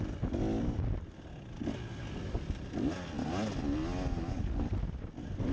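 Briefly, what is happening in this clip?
An engine revving up and down over and over.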